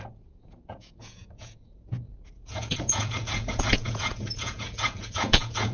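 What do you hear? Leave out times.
Hand file scraping a wooden strip clamped in a bench vise: a few separate strokes.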